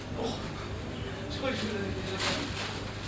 audresseles, boulangerie
morgens, in der örtlichen bäckerei, stimmen, hintergrundsmusik und die brotmaschine
fieldrecordings international:
social ambiences, topographic fieldrecordings
marktplatz, boulangerie